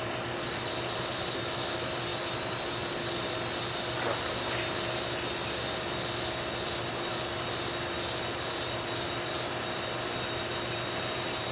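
Cicadas buzzing: a high, loud insect drone that swells and pulses about twice a second, then settles into a steady buzz and fades near the end.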